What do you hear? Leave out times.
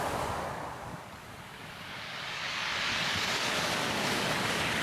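Sea waves breaking and washing over a pebble beach, the water and beach stones together making a wide rushing noise.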